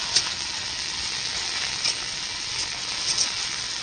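Ground beef, thawing from a frozen block, sizzling in a stainless steel skillet, with a few light clicks as a Mix 'N Chop tool presses into the meat.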